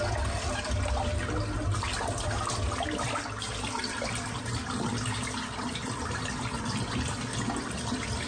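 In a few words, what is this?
sink tap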